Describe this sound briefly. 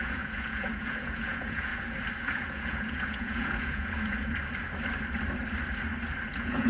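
Water rushing along a Sprint 15 catamaran's hull as it sails, with wind noise on the microphone.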